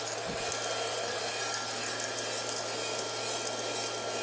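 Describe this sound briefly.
Small electric drum coffee roaster running steadily, its drum motor and fans giving a constant hum with a thin whine. Freshly roasted beans discharge from the drum into the cooling bowl with a faint light rattle.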